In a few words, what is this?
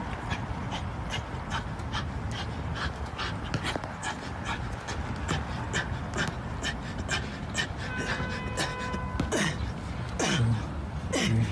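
breathing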